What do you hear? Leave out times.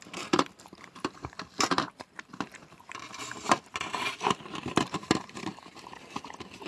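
A dog licking and lapping out a plastic tub, with wet tongue smacks in irregular bursts, while the light plastic tub knocks and scrapes on a wooden floor as it is pushed around.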